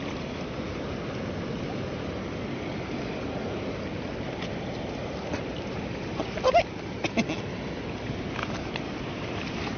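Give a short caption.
Steady rush of a fast river flowing over stones, an even noise without a break.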